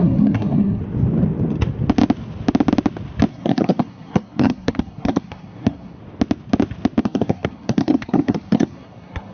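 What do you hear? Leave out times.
Daytime aerial fireworks bursting in rapid succession: a dense, almost continuous string of sharp bangs and crackles over a low rumble.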